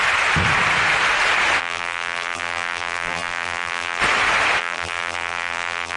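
Applause from an audience, dense and steady clapping that eases off a little near the end.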